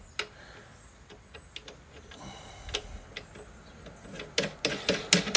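Light clicks and taps of a bolt and a plastic handle knob being fitted to a snow blower's handle, with a quick run of sharper clicks near the end.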